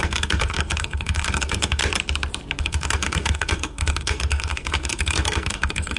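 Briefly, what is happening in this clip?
Fast, continuous typing on a Ducky One 2 Mini Year of the Rat hotswap keyboard with lubed JWK Alpaca linear switches and PBT keycaps.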